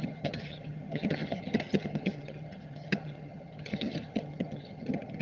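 Typing on a computer keyboard: irregular keystroke clicks, several in quick runs with short pauses between.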